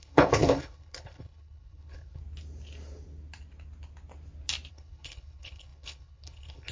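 Small metal clicks and clinks of brass gas fittings being handled and fitted together, with a louder clatter about half a second in.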